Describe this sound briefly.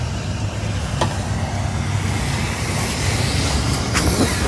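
Handling noise from a phone being carried: nylon jacket and tent fabric rubbing against the microphone, with a few light clicks, over a steady low rumble.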